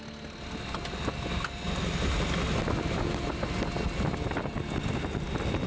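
De Havilland Chipmunk piston engine heard from inside the cockpit, getting louder about half a second in as power comes up. A steady low rumble, with many small knocks and rattles throughout.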